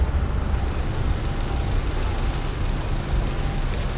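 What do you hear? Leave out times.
Car engine and road rumble heard from inside a moving car.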